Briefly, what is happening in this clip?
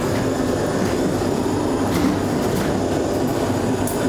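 Steady mechanical rumble and hiss with a low hum, even in level throughout, with a few faint ticks on top.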